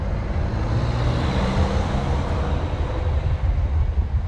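Wind rushing and buffeting over the microphone of a GoPro Max action camera on a moving road bike, a steady low rumble with a faint hum between about half a second and two and a half seconds in.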